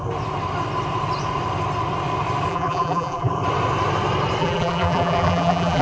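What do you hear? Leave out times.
Diesel-electric locomotive hauling a passenger train toward the listener, its engine running steadily with a thin, steady whine above it, growing slowly louder as it nears.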